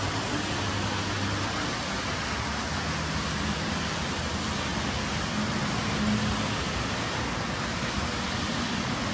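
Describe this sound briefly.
An FS Class E.402B electric locomotive approaching at low speed and drawing alongside, its electrical traction equipment humming in low steady tones over a steady hiss.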